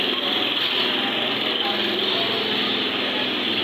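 Loud street noise in a busy lane: voices mixed with a small motorcycle engine running. It starts and stops abruptly.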